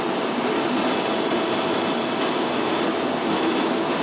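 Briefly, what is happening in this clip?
Steady machinery hum of a hydraulic-drive HF (radio-frequency) conveyor-belt welder running.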